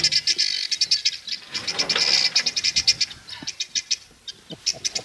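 Birds chattering: a fast run of short high chirps that thins to scattered chirps about halfway through.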